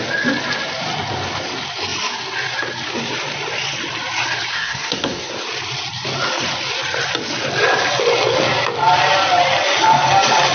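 Cauliflower florets and potato cubes being stirred and turned with a wooden spatula in a frying pan over a faint sizzle of oil and masala. It grows a little louder about seven and a half seconds in.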